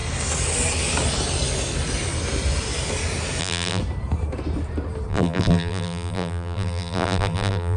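A blade drawn along the paper release liner of a 3M air-release vinyl hood graphic, giving a long scratchy hiss for about four seconds. A single sharp knock follows about five and a half seconds in, then crackling as the stiff film and liner are handled near the end.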